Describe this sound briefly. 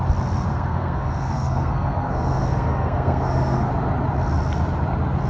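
Detroit Diesel 6-71 two-stroke inline-six in a coach bus, running steadily under load as the bus climbs a gravel road.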